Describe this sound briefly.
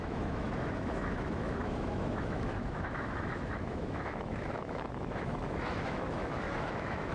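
Wind rushing hard over the microphone of a camera mounted on a hang glider in flight: a loud, steady buffeting roar of airflow.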